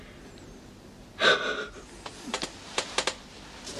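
A person's sharp breathy gasp about one and a half seconds in, followed by several small, quick clicks in the second half, like lip or mouth sounds at close range.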